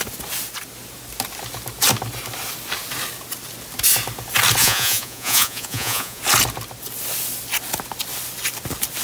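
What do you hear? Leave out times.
Fluffy cloud slime being stretched and squished by hand: soft, irregular crackling and tearing.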